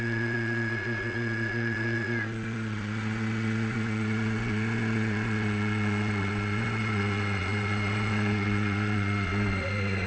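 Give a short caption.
Sport Cub RC model plane's motor and propeller heard from on board, a steady buzzing drone.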